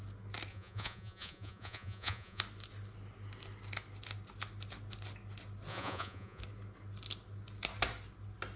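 Kitchen scissors snipping through the spiny dorsal fin of a sea bass: a run of sharp, irregular snips and clicks of the blades closing.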